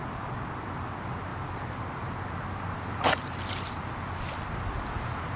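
Wet pond mud squelching and sloshing as a person kneels and moves in it, with one sharp, loud squelch about halfway through and a few softer ones just after, over a steady low background noise.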